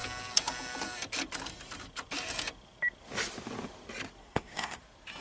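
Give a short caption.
In-dash six-disc CD changer mechanism of a Pontiac Aztek's factory stereo running, whirring and clicking as it cycles to take in a disc.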